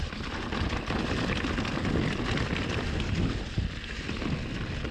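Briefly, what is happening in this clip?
Mountain bike descending a rough dirt singletrack: steady rushing tyre and wind noise, with frequent small clatters and knocks from the bike over the ground.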